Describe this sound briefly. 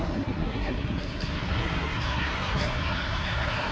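City road traffic: vehicle engines rumbling and tyre noise.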